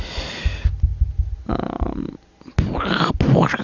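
A man's quiet, whispered muttering and breathing close to the microphone, with a breathy exhale at the start and a few half-spoken words about three seconds in.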